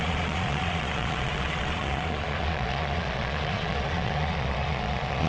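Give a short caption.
Gleaner S97 combine running under load while harvesting corn: a steady, loud engine and machinery noise with a constant whine.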